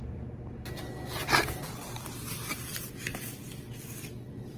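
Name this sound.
fork and plate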